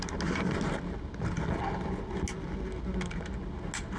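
Backpack handling: fabric rustling and gear being shifted, with a soft knock at the start and two short sharp clicks, about two and a half and four seconds in.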